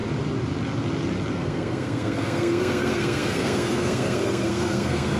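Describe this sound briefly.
A pack of bomber-class stock cars racing around the oval, their engines running together with wavering pitch.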